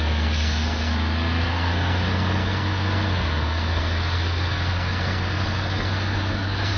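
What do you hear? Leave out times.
1988 Mack CF fire truck's diesel engine running while driving.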